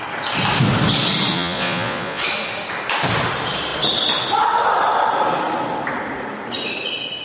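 Table tennis rally: the ball clicks sharply off the rackets and the table, each hit ringing in the large hall. The hits stop about halfway through as the point ends.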